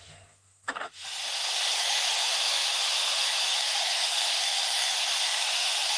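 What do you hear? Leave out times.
A random orbit sander runs on a wooden end-grain cutting board and stops.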